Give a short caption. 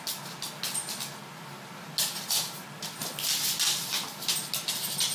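Boston Terrier's and Ragdoll cat's paws and claws scrabbling and clicking on a wood floor as they wrestle, with a few soft thumps of bodies.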